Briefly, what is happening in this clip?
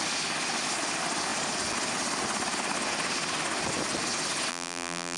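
Black Hawk model helicopter hovering: the steady whir of its small motor and spinning rotor blades.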